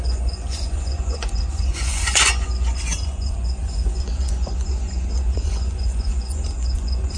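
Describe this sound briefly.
A cricket chirping in an even, rapid pulse over a steady low hum.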